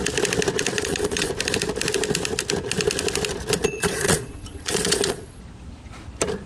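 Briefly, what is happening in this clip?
A 1960s Torpedo 18B portable typewriter being typed on quickly.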